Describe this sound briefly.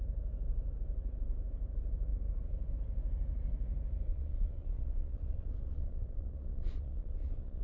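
Scania truck's diesel engine running steadily, heard as a deep drone inside the cab while driving.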